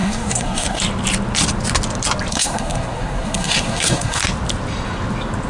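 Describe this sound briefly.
8-inch flexible fillet knife cutting through a golden tilefish's pin bones and ribs: irregular crackling snaps and scrapes.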